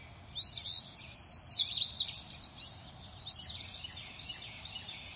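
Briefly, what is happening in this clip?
Songbird singing.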